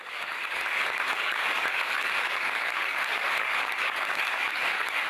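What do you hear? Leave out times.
Concert-hall audience applauding.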